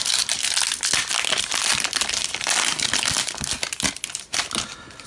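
Trading card pack wrapper crinkling and crackling as it is torn open and the cards are pulled out, with one sharp crackle about a second in; the crackling dies away near the end.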